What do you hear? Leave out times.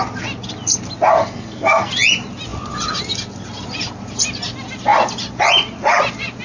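A dog barking in short runs of two or three barks, about a dozen in all, with small finches chirping faintly between the barks.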